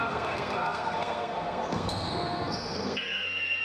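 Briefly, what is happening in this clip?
A basketball bouncing on a wooden hall floor during play, with players calling out.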